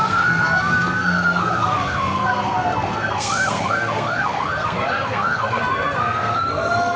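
Emergency-vehicle sirens sounding together: a slow rising and falling wail, joined about one and a half seconds in by a fast yelp of about three to four sweeps a second that stops about five seconds in, with a vehicle engine rumbling underneath.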